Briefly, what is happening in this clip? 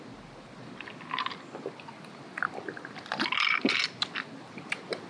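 A person sipping a drink from a plastic cup with slurping sucks and small mouth clicks.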